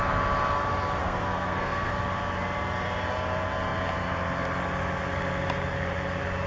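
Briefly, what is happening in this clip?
Tractor engine running steadily under load as it pulls a plough through the soil, a continuous low hum with no breaks.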